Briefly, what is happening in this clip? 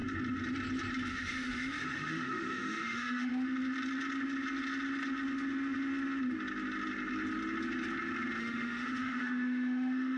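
Rally car engine heard from inside the cabin under hard acceleration.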